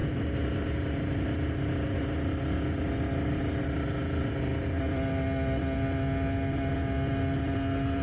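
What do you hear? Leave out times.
Kawasaki Ninja RR 150's two-stroke single-cylinder engine running under way at steady revs.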